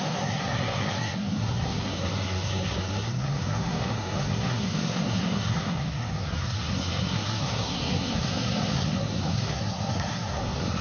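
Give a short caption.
Several demolition-derby pickup truck engines running and revving at once, their pitches rising and falling as the trucks accelerate and back off, with a few knocks along the way.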